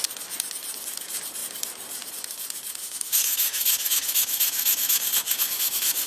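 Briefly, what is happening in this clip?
Friction fire-making: a wooden stick worked hard against a wooden plank, a continuous rasping scrape of wood on wood, as the friction heats the wood toward an ember in the tinder.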